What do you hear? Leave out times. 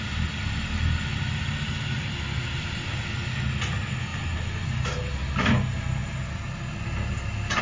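Komatsu PC160LC hydraulic excavator's diesel engine running under load as the machine swings and digs, with a steady low rumble and a wavering whine. Several sharp clanks from the bucket and soil stand out.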